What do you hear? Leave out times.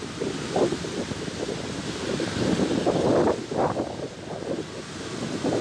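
Road and engine noise heard from inside a moving vehicle, with several short vehicle horn toots sounding through the traffic.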